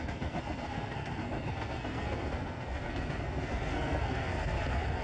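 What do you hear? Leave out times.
Double-stack container freight train rolling past: a steady rumble and rattle of the cars' wheels on the rails.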